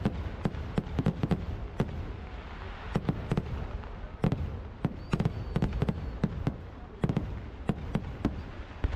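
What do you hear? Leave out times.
Temple-festival fireworks display (vedikkettu).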